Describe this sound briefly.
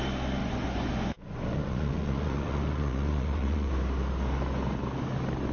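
Airbus EC175 helicopter's rotors and turbines running loud and steady as it lifts off and climbs away. A high thin whine sits over a deep rotor hum.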